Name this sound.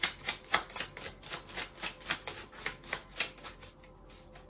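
clicking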